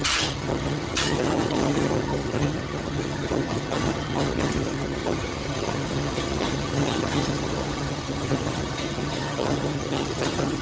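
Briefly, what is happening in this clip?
Interior running sound of an Ohmi Railway 800-series electric train (motor car Moha 1809, a rebuilt Seibu 401 series).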